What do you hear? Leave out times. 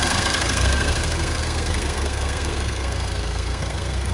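Audi A3 2.0 FSI four-cylinder petrol engine idling steadily, heard close up in the open engine bay.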